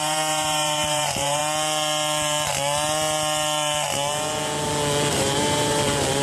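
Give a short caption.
Two-stroke chainsaw ripping a log lengthwise into boards.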